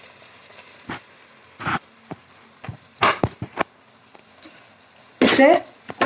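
Kitchen utensils clattering: a spoon knocking against a cooking pot several times, with a louder clatter and scrape about five and a half seconds in.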